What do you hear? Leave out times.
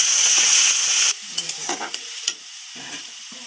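Wet ginger-garlic-onion-chilli paste, kept in the freezer, dropped into hot oil in a karai.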